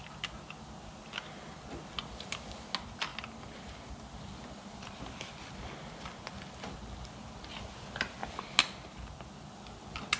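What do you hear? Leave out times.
Irregular light clicks and taps of plastic parts being handled: gloved hands working a fuel line and grommet assembly into the plastic fuel tank of an Echo CS-360T chainsaw, with a faint steady low hum underneath.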